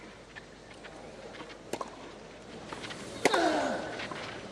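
Tennis ball struck back and forth with rackets in a clay-court baseline rally: four sharp hits about every one and a half to two seconds, with fainter ball bounces between them. A single vocal grunt, falling in pitch, follows the hit about three and a half seconds in.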